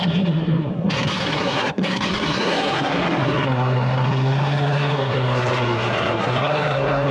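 Jet fighters flying over: a steady rushing engine noise that sets in about a second in, with a sweeping pass near the end.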